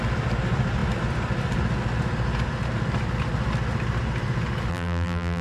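Tractor engine running steadily, a low, even drone.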